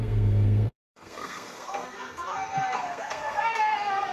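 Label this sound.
voices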